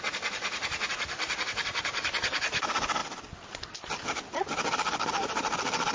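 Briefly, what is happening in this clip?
Hand saw rasping back and forth into the trunk of a betel nut (areca palm) tree in quick, steady strokes.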